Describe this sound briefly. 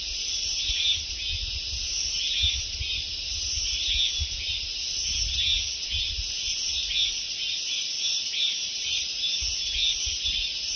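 Dense chorus of summer insects, a steady high shrill with a fast pulsing texture layered at several pitches.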